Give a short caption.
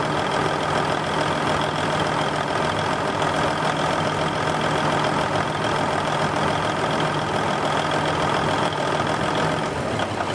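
Cummins N14 Celect inline six-cylinder turbo diesel idling steadily.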